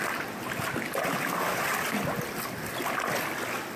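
Swimming-pool water lapping and sloshing, with light scattered splashes as a person wades waist-deep.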